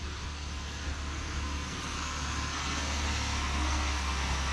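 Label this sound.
vehicle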